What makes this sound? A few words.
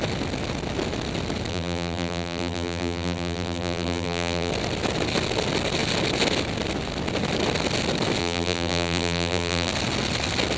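wind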